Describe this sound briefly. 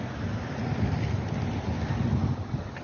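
Wind buffeting the camera's microphone, an uneven low rumble, over the sound of passing street traffic.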